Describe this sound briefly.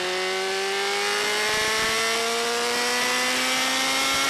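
Sport motorcycle engine running hard.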